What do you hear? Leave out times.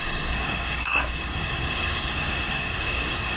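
Creality Ender 3 Pro's control knob being pressed, the printer's buzzer giving a short high beep with a click at each press.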